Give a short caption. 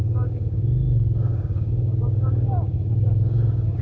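Enduro dirt bike engines running at low revs, their note rising and falling with the throttle and growing gradually louder as the bikes approach.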